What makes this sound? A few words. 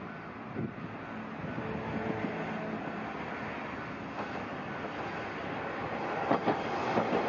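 tram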